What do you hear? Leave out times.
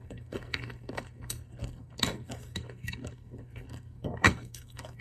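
Close-up chewing of rice and vegetables, with a spoon and fork clicking and scraping against the dish.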